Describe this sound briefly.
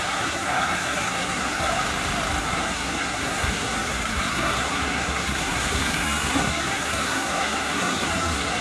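Steady low rumble of heavy construction machinery engines running, with voices in the background.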